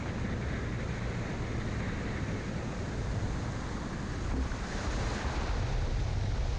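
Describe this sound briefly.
Boat motor running at speed with heavy wind rushing on the microphone and water noise, the engine tone climbing slightly as it pulls.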